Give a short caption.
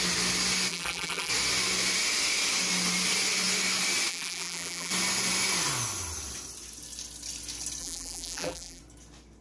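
A loud electric motor appliance running steadily with a whirring hiss and hum.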